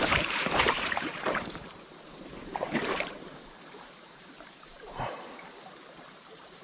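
Water splashing and sloshing in shallow river water for the first second or two, with brief splashes about three and five seconds in, over a steady high drone of insects.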